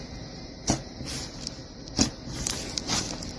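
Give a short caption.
Thick, clay-like slime being kneaded and pressed with the fingers.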